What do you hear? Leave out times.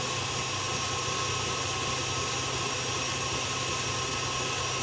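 Electric stand mixer running steadily at speed with a steady whine, its wire whisk beating egg whites in a steel bowl while hot sugar syrup is poured in to make an Italian meringue.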